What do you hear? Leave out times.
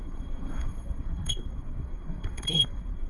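Icare TonoVet Plus rebound tonometer beeping as it takes readings: five short high beeps at uneven intervals.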